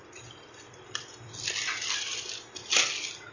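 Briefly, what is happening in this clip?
Scissors, small parts and a plastic packet handled on a tiled floor: scattered sharp clicks and clinks with short bursts of plastic crinkling.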